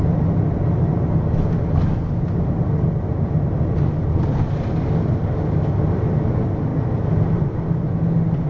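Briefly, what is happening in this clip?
Hino QKG-LV234N3 city bus running, heard inside the cabin.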